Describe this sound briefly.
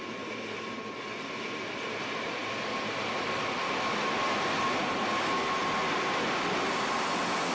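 RhB Ge 6/6 II electric locomotive approaching with freight wagons, its steady whine and the rumble of wheels on rail growing steadily louder.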